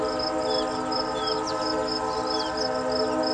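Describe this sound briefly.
Crickets chirping in a steady rhythm.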